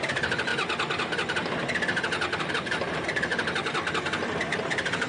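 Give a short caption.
Isuzu 6BG1 six-cylinder diesel engine cranking on its starter motor.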